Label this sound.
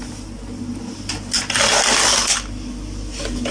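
plastic packaging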